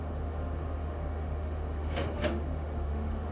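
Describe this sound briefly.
Heavy diesel engines of a dump truck and excavator running steadily with a low rumble.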